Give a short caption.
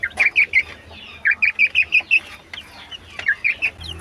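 Young chicks peeping, high short chirps in quick runs that go on throughout.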